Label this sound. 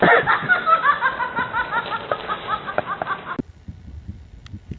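laughter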